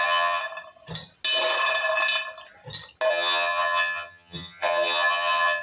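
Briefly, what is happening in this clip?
Roasted groundnuts being scraped out of a metal frying pan with a spoon and clattering into a glass jar.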